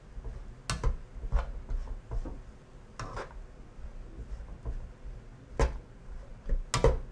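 A stainless steel spoon stirring and tossing fried rice in a nonstick wok, knocking and scraping against the pan in irregular clicks about a second apart. The heat is off, so there is no sizzling.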